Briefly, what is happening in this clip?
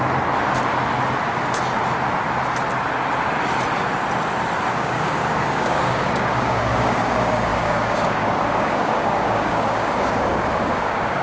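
Steady road traffic noise, with the low hum of passing vehicles coming and going.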